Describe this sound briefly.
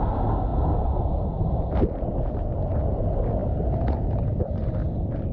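Steady rush of a breaking wave heard from inside the barrel through a GoPro riding at water level, with most of its weight low down.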